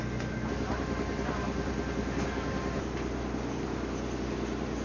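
An engine running steadily: a low, even drone with a few faint clicks over it.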